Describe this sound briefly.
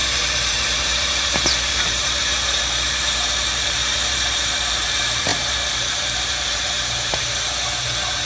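Vibratory parts feeders (a bowl feeder and an Automation Devices linear feeder) running: a steady low hum under a constant hiss as small stamped metal parts are shaken along the track. A few sharp clicks are scattered through.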